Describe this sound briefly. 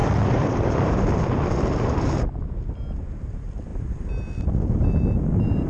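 Airflow of a paraglider flight buffeting the camera microphone.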